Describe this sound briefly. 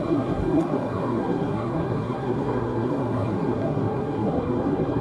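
A train standing at a station platform gives a steady rush of noise.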